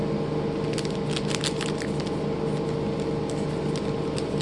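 Plastic trading-card pack wrapper crinkling as it is handled, in runs of quick crackles about a second in and again near the end, over a steady low hum.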